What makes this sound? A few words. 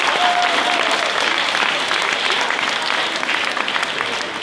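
applause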